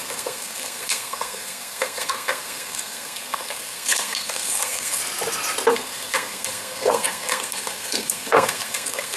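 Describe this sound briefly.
Hands working a small engine's new ignition coil wire and plug cap into place: scattered light clicks and taps.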